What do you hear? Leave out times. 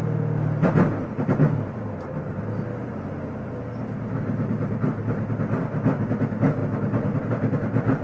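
Holden Commodore race car's V8 engine running steadily at low revs, heard from inside the stripped-out cabin, with four sharp knocks through the car.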